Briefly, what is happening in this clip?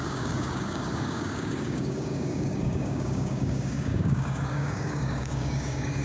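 Tracked combine harvester running: its diesel engine and threshing machinery make a steady, continuous drone.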